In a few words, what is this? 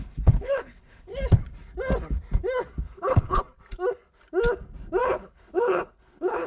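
gasping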